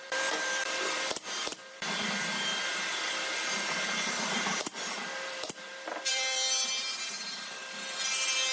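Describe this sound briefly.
Workshop power tool running on wood in long steady stretches, with a constant hum under it, and in between a string of sharp single shots, typical of a pneumatic nail gun driving nails into pine.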